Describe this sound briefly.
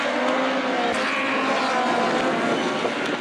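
Superbike racing motorcycles passing at speed in a pack, engines revving high with the pitch rising and falling as they go by and shift gear.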